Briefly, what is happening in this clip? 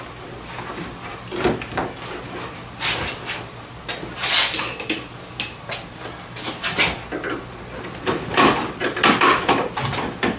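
Irregular clicks, knocks and light rattles of interior trim pieces being handled and fitted back into a 2002 Mazda Miata's cabin, with short scrapes and rustles in between.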